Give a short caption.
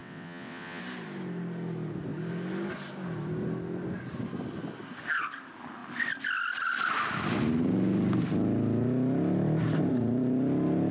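Subaru Impreza STI rally car's turbocharged flat-four engine revving hard, rising and falling repeatedly through the gears as the car drives a loose gravel stage.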